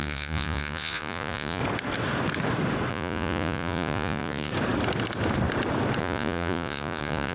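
Wind buffeting the microphone of a camera moving along a road: a steady rumbling rush, with frequent small knocks and rattles throughout.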